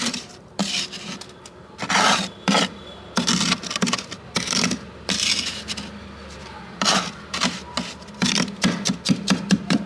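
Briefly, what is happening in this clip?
Thick freezer frost being scraped with a plastic scoop.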